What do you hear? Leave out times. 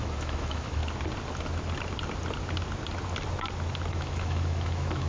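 Water dripping and pattering on a wet, mossy rock face: many small irregular drips over a low steady rumble.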